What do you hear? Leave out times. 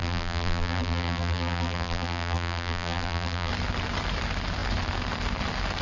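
Steady hiss of heavy rain falling on pavement and standing floodwater, with a faint low hum underneath.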